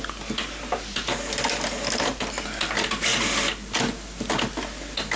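HP Photosmart C4485 all-in-one printer mechanism working: a rapid, irregular run of clicks and clacks as its ink-cartridge carriage moves, at the start of a scan job.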